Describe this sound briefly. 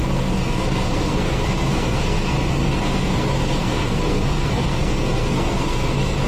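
Steady mechanical drone of a ship's galley, the hum of its ventilation and on-board machinery, with a low hum beneath.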